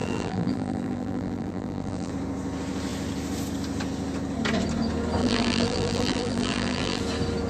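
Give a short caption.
Motor of a small remote-controlled machine running with a steady hum that changes pitch a few times as it is worked, with scattered clicks and knocks.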